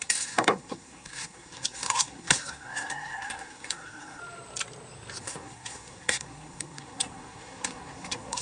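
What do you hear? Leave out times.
Irregular sharp clinks of a spoon against a plate during eating, over a steady low hum.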